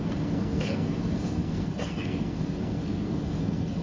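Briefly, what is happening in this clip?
Steady cabin noise inside an Airbus A321-211 taxiing: a continuous low hum from its CFM56 engines at idle, with a few faint light clicks.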